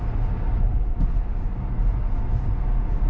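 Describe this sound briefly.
Road and tyre noise heard inside the cabin of a Tesla Model X electric SUV driving along a country lane.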